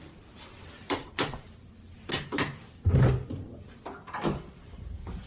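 Sharp clicks in two quick pairs, then a duller knock and a few softer knocks as an interior door's lever handle and latch are worked and the door is pushed open.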